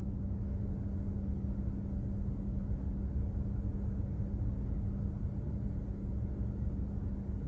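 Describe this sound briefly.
Steady low rumble of a container ship under way, its machinery giving a constant deep hum.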